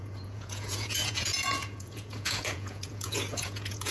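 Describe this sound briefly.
Metal spoons and forks clinking and scraping against ceramic bowls and plates as food is served and eaten, in irregular sharp clinks, a few of them ringing briefly.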